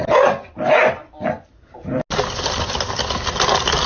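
A golden retriever barking, about one bark every half second, three times. After a short pause there is a steady rattling scrape: the small wheels of a toy cart rolling over dirt and gravel.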